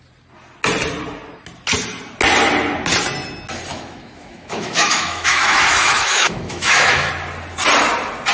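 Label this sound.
plastering knife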